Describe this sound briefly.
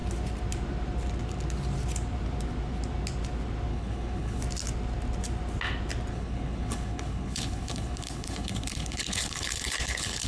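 A few faint scattered clicks.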